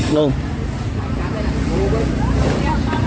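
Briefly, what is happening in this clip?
Street market ambience: a steady low rumble of traffic under scattered voices of vendors and shoppers, with a few sharp knocks.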